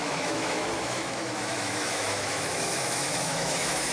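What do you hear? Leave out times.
Dirt late model race cars' V8 engines running hard as the field laps the dirt oval. The sound is loud and steady, with engine notes slowly rising and falling as the cars go through the turns.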